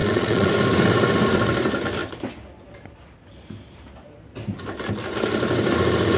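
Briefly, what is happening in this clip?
Straight-stitch sewing machine running steadily, stitching a sleeve into a blouse's armhole.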